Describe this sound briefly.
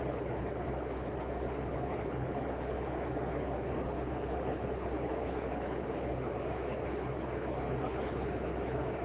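Steady low drone of a Boeing 757-200's jet engines and the airflow around it, heard from inside the passenger cabin in flight.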